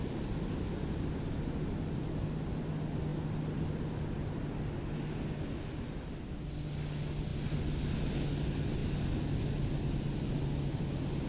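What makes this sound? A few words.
ocean surf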